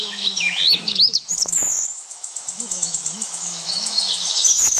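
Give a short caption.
Several birds chirping and singing over a steady, pulsing high insect buzz, with low murmured human voices underneath.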